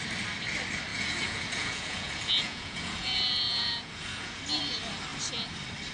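Outdoor town-square ambience: a steady low rumble of traffic under indistinct voices of passers-by. A few short high-pitched calls come through, the longest about halfway through.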